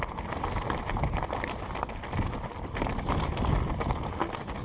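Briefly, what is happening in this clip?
Trek Slash 8 mountain bike rolling down a rocky trail: tyres crunching over loose stones, with a constant clatter of knocks and rattles from the bike as it bounces over rock.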